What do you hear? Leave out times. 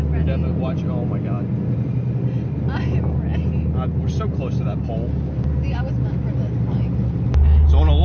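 LS1 V8 of a swapped BMW E36, heard from inside the cabin, running at low revs with a steady deep drone.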